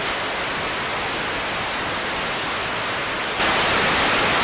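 Analog TV static: a steady, even hiss that gets louder and brighter about three seconds in, then cuts off abruptly near the end.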